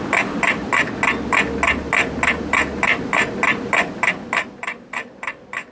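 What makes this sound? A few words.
clock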